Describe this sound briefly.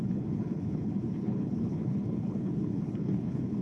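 Steady low rumble of a Boeing 747-8's engines and rushing air, heard inside the cabin during the climb after takeoff.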